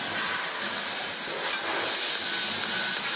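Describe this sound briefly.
Steady hiss of a five-axis CO2 laser cutting head's assist-gas jet as it cuts a pressed sheet-metal panel.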